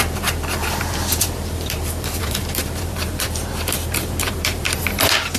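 Scattered light clicks and taps of hands handling paper and craft supplies on a cutting mat, with a louder clatter a little past four and a half seconds in.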